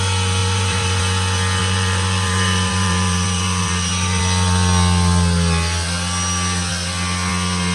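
Angle grinder running steadily as its disc cuts through a plastic trim panel, which is melting under the disc. Its pitch sags slightly under load a little past halfway, then it is switched off near the end and winds down.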